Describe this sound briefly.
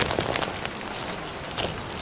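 Steady rain falling.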